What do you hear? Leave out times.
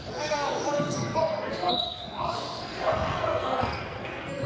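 Basketball bouncing on a hardwood gym floor during play, mixed with steady voices of players and spectators, all echoing in a large gymnasium.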